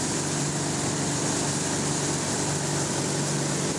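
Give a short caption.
Ski tow boat's engine running steadily at speed, a constant hum under the rush of water and wind from the wake.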